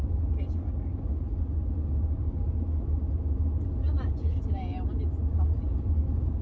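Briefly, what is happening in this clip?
Steady low road and engine rumble inside the cabin of a Mercedes-Benz van driving at road speed.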